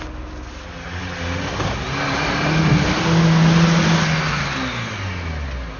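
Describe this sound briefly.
Off-road 4x4 engines revving hard while stuck in snowy mud, the pitch gliding up and down: a Jeep Wrangler Rubicon.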